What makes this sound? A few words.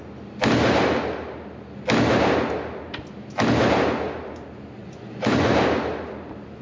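pistol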